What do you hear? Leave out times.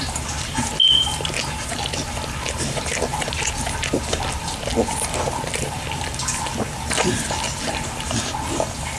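Pit bull mother licking and chewing at a newborn puppy and its umbilical cord, a run of small wet licking and smacking clicks.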